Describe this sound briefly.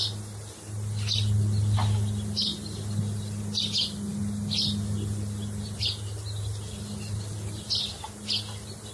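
Sparrows chirping.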